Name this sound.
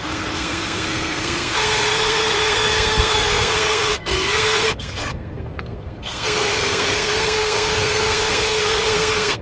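cordless drill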